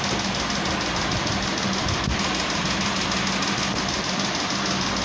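Steady background hiss with a faint low hum, broken by one sharp thump about two and a half seconds in and a fainter click about a second and a half later.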